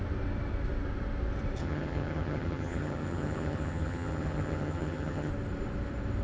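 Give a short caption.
Taipei MRT Circular Line medium-capacity train running, heard from inside the front car: a steady low rumble of wheels and running gear with a constant hum.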